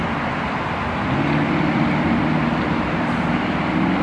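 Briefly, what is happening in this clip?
A train running, with a steady hum of several tones over a wash of rolling noise.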